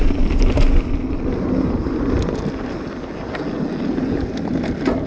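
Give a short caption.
Mountain bike rolling down a dirt singletrack: knobby tyres rumbling over dirt and leaf litter, with frequent knocks and rattles from the bike as it hits bumps.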